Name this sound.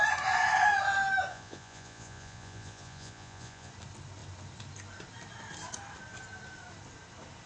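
rooster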